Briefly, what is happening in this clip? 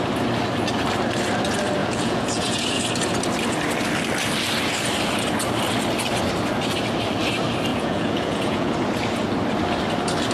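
Steady hum of an indoor ice arena with the hiss and scrape of short-track speed skate blades on the ice.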